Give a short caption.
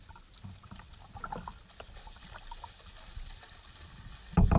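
Kayak being paddled: scattered paddle splashes and knocks against the hull.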